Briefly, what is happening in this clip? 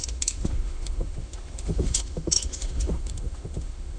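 Metal climbing gear (carabiners, quickdraws and the rack on a climber's harness) jangling and clinking as he moves and clips the rope, in scattered bursts over a steady low rumble.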